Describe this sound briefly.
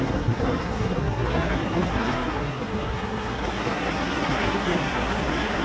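Waves washing and splashing against the rocks of a jetty, with wind buffeting the microphone.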